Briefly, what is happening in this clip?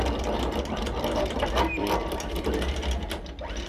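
Electric anchor windlass hauling in the anchor chain.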